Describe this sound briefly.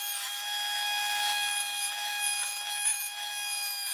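Small electric power saw running with a steady high whine while cutting plywood.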